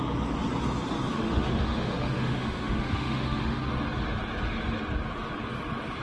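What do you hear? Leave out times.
Steady rumble of a distant motor vehicle, with a low engine hum that slowly fades away.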